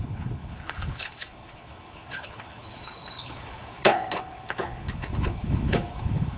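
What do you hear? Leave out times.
Cordless drill with an 8 mm socket running in two longer bursts to back out bolts, with sharp metal clicks and clatter in between.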